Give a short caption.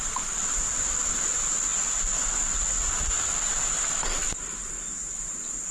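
Insects trilling steadily in one high, unbroken tone.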